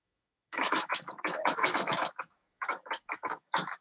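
Typing on a computer keyboard: a fast run of keystrokes about a second in, then separate keystrokes at a steadier pace near the end, as a search term is erased and a new one typed.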